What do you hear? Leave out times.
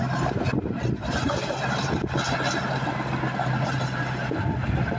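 D20P mini crawler bulldozer's diesel engine running steadily under load as it pushes mud.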